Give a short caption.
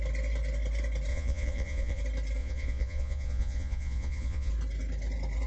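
Freshly rebuilt 302 Windsor V8 in a 1969 Ford F100, with a big cam and long-tube headers, idling loud and steady through its exhaust while warming up after the rebuild.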